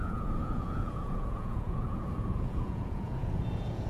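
Motorcycle riding at speed: engine running under heavy wind rumble on the bike-mounted microphone, with a steady high-pitched whine that wavers slightly and fades near the end.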